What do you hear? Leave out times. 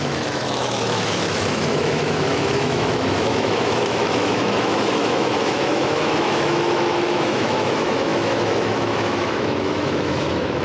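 Engines of several coupe-bodied classic-class dirt-track race cars running at speed around the oval. The pitch rises and falls as cars pass.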